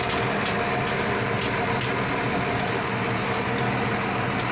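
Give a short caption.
Deutz tractor's diesel engine running, heard from inside the cab.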